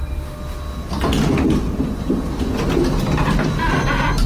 cologne - bonn, airport, automatische tuer
soundmap: köln/ nrw
automatische tür im zugangsbereich von der parkebene, abends
project: social ambiences/ listen to the people - in & outdoor nearfield recordings - listen to the people
5 June 2008